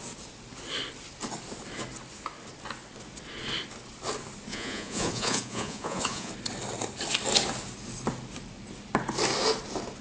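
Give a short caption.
Kinetic sand being rubbed, scraped and pressed by hand, with plastic castle moulds scraping and knocking lightly on the tabletop. The strokes are irregular: short scrapes and clicks come and go with small pauses between them.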